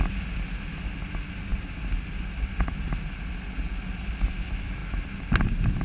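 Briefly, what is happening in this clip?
A vehicle driving on wet pavement: the engine runs steadily under wind buffeting the microphone.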